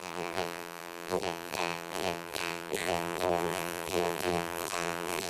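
A spoon stirring thick semolina and papaya kesari in a stainless steel kadai, knocking and scraping against the pan about twice a second.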